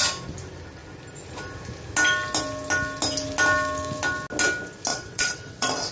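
Stainless-steel perforated ladle clinking and scraping against a metal kadai. After a single strike at the start, a run of ringing metal-on-metal knocks comes about two to three a second.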